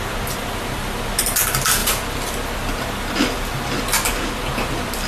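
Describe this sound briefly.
Crisp, thin cookie-cracker snacks being bitten and crunched, in several short bursts of crackling.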